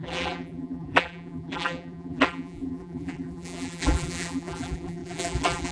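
Kitchen clatter: about half a dozen separate knocks and clacks of dishes and utensils being handled and set down on the counter, over a steady low hum.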